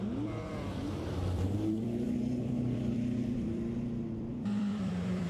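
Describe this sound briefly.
Folkrace cars' engines revving on a dirt circuit, the pitch rising and falling with throttle and gear changes.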